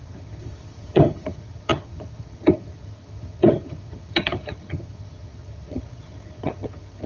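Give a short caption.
Hand tools working on a mini bike engine: irregular metallic clicks, taps and clinks.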